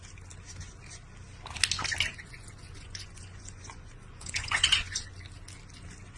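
A cat and a duck drinking from a stainless steel water bowl: many small wet laps and drips, with louder splashes about one and a half and four and a half seconds in, over a low steady hum.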